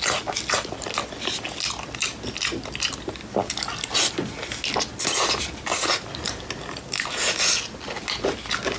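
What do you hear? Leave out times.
Close-miked eating of braised pork trotters: irregular wet biting and chewing of soft skin and tendon.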